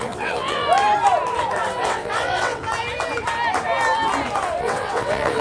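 Several high-pitched girls' voices talking and calling out at once, overlapping throughout.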